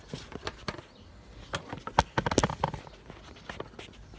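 Handling noise: scattered clicks and light knocks, thickest about two seconds in, as the recording phone is moved and propped in place.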